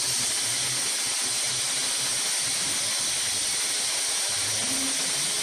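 Loud, steady machine noise with a strong hiss, from dairy milking equipment running during milking.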